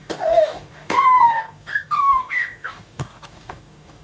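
High-pitched whining cries: three short ones, each sliding down in pitch, the loudest about a second in. Sharp knocks come between them.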